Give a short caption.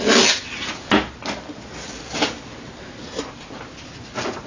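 Handling noises: scattered rubbing and scraping with a few sharp clicks and knocks.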